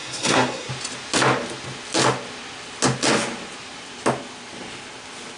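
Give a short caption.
Santoku knife cutting onion on a plastic cutting board: a series of sharp knocks as the blade goes through and strikes the board, in uneven runs with short pauses between.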